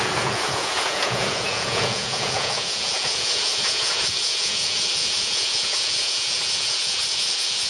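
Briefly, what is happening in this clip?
A JR West 225-series electric train runs past close alongside the platform, its wheels rumbling over the rails.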